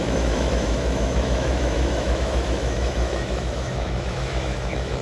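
DJI Agras T30 agricultural spraying drone's six rotors whirring with a steady low hum in flight. The sound fades slightly near the end as the drone moves away.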